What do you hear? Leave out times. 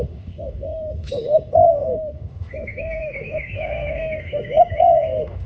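Spotted doves (terkukur) cooing over and over in low, rolling phrases that barely pause.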